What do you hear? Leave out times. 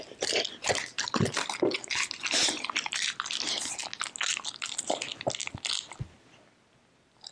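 A Samoyed crunching and chewing dry kibble close to the microphone: dense runs of sharp crunches broken by a few short pauses.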